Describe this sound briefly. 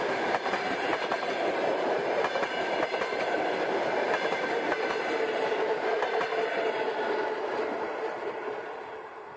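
TEP70 diesel locomotive's engine running with a steady note as it approaches and passes.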